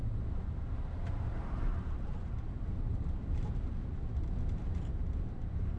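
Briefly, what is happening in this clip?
Steady low drone inside the cab of a Mercedes Actros truck cruising at motorway speed: engine and tyre noise.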